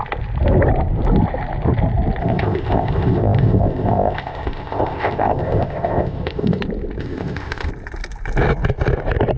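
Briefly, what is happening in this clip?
Underwater water noise heard through an action camera's housing as a freediver swims down: a muffled rumble and gurgle of moving water, with frequent small knocks and clicks.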